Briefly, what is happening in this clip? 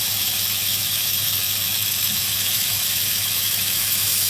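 RF-tube CO2 laser cutter running while it cuts a phone screen protector film: a steady low hum with an even hiss.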